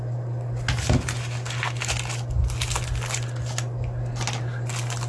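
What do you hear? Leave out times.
Knife packaging being unwrapped: irregular crinkling and tearing of the wrapper.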